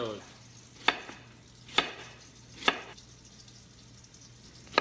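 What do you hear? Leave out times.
Chef's knife chopping zucchini and okra on a cutting board.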